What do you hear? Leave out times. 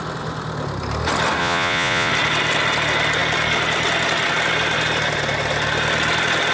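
Ford 860 tractor engine running steadily while its sickle bar mower cuts oats.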